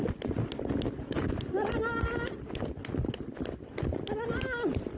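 Quick, irregular running footsteps, with a woman's voice twice calling out in long, drawn-out high shouts.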